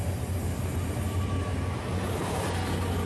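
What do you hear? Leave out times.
Great Western Railway nine-coach Intercity Express Train pulling away and passing close by under diesel power.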